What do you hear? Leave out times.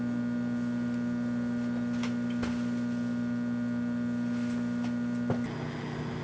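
Microwave oven running with a jack-o'-lantern inside: a steady electrical hum from the oven.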